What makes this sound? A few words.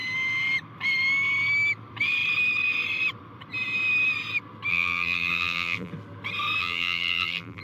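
peregrine falcon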